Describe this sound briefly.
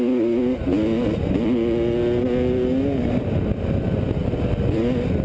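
1985 Honda CR500's 500 cc two-stroke single-cylinder engine pulling the bike across rough ground, its pitch climbing and dropping back again and again as the throttle is opened and shut.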